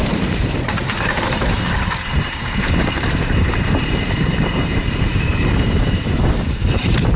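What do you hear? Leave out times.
Wind buffeting the microphone of a camera riding down a dirt mountain-bike trail, with the rumble and knocks of the bike over bumps.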